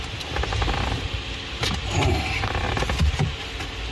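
Plastic centre-dash trim bezel of a Jeep Grand Cherokee being handled and fitted against the dash, giving a few light clicks and knocks of plastic on plastic over a low steady hum.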